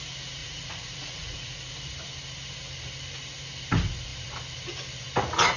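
Ground beef sizzling steadily in a frying pan with oil. A heavy thump comes about four seconds in, and a short clatter of hard kitchen items near the end.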